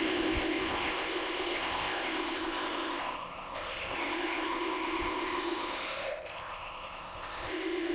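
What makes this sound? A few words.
toy motor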